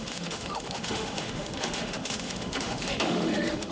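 Rain pelting the body and windshield of an armored storm-chasing vehicle, heard from inside the cabin as a dense patter of sharp hits.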